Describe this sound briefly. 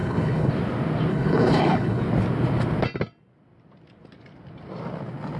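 A tire on a steel wheel being handled on asphalt: scuffs and clinks as it is lifted and turned, and sharp knocks as it is set down.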